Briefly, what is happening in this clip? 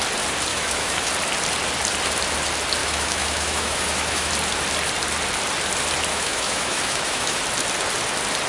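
Steady medium rainfall: an even hiss of rain with many small drop ticks.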